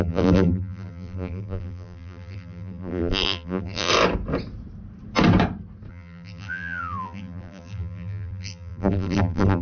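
Hand pop-rivet tool setting rivets: a run of clacks and squeezes, the loudest a sharp snap about halfway through, and a quick cluster of clicks near the end.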